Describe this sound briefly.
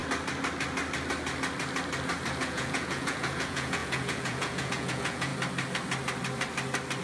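V-bottom paper bag making machine running: a steady motor hum under a fast, even clatter of its mechanism as it forms paper bags.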